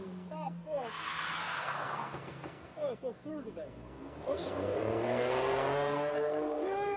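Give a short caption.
Cars pulling away under hard acceleration one after another, each engine climbing in pitch as it revs.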